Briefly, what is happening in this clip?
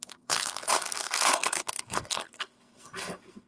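Glossy Bowman Chrome baseball cards being shuffled and slid against each other by hand.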